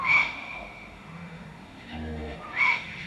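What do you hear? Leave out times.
A string of different animals' calls, one after another.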